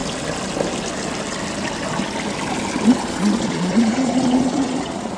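Water pouring from a wide hose into a filling flood-test tank, churning and splashing steadily against a flood barrier panel.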